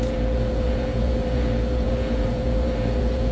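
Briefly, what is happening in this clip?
Window air conditioner running: a steady low hum with one constant mid-pitched tone above it.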